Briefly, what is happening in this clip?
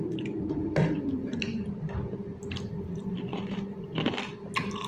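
A person eating fried chicken wings and rice with a spoon: faint chewing, with scattered light clicks.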